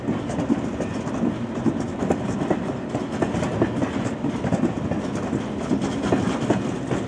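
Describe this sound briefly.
A freight train of empty stake-sided log wagons rolling past at steady speed, with a continuous running noise of wheels on rail.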